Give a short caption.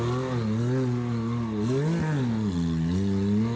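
Side-by-side UTV engine revving up and down over and over.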